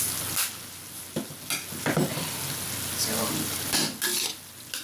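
Ground beef mixture sizzling in a stainless steel wok while a spatula stirs it. Sharp scrapes and clacks of the spatula against the pan come at irregular moments, the loudest about four seconds in.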